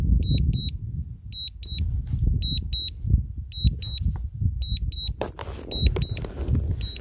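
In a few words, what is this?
drone controller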